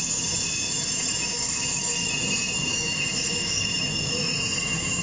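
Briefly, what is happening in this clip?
Freight train wheels squealing steadily against the rails as a Norfolk Southern diesel and its maintenance-of-way camp cars round a tight curve, with the rumble of the passing train underneath. The squeal is the wheel flanges grinding on the curve.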